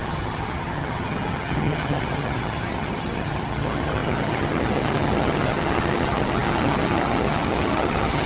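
Ocean surf washing onto the beach, with wind buffeting the microphone in low rumbling gusts during the first couple of seconds.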